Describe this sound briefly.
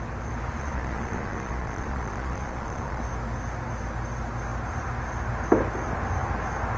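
Steady outdoor background hiss with a faint, evenly repeating high chirp of insects, likely crickets, throughout.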